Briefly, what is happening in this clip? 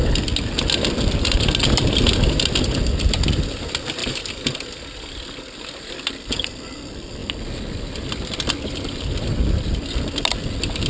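Mountain bike descending a dirt downhill trail, recorded on the rider's camera: a steady rumble of wind on the microphone and tyres on the dirt, with frequent clicks and rattles from the bike over bumps.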